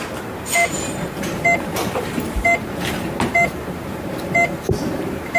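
Medical monitor beeping steadily, one short beep about every second, over the hum of a treatment room. A single sharp knock comes about four and a half seconds in.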